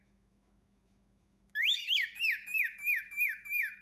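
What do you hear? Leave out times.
Cockatiel giving a repeated dawn call.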